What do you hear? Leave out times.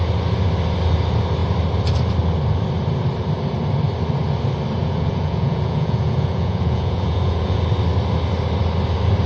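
Compact excavator's diesel engine idling steadily.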